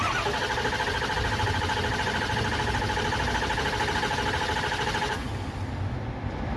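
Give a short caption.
A steady low rumble.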